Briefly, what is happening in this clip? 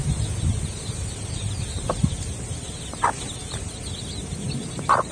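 A brood of jathi kollu chicks peeping continuously in short, high, falling notes.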